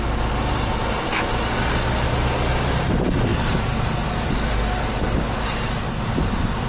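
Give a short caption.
Mercedes-Benz Actros L 1848 straight-six diesel heard from inside the cab while driving at low speed: steady engine running under road noise.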